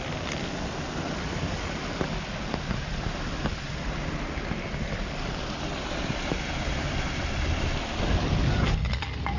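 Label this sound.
wind noise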